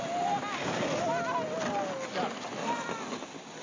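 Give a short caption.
Sleds sliding down a packed snow run with a rough scraping hiss, under high-pitched shouts and squeals.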